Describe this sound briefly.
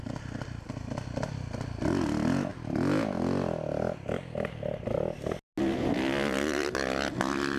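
Dirt bike engine running loud, its pitch wavering up and down as it is revved.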